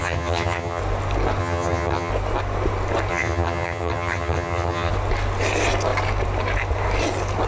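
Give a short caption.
Close-up eating sounds: wet chewing, smacking and slurping as strips of kelp and glass noodles are bitten and sucked in, many small mouth clicks in quick succession, over a steady low hum.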